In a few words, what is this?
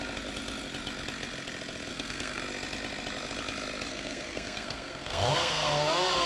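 chainsaw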